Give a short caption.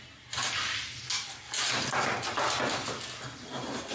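Irregular knocks, clicks and rustling of a woven bamboo lamp shade and its bent bamboo frame being handled and fitted together by hand.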